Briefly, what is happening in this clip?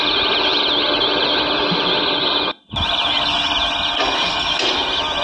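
Outdoor ambience at a bridge construction site: a steady low hum under a high, rapidly warbling drone.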